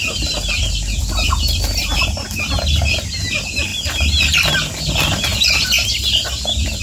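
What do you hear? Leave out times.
A flock of chickens clucking now and then while foraging, with a few louder calls, over a constant high chirping.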